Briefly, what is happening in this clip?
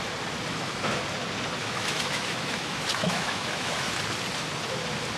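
Steady rush of a fast-flowing river, with a few short knocks and clicks scattered through it.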